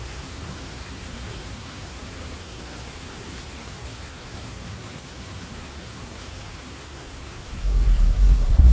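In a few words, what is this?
thunderstorm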